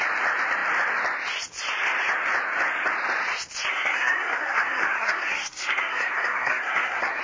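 Audience applauding, a dense, even clatter of many hands, heard on an old quarter-inch reel-to-reel tape recording.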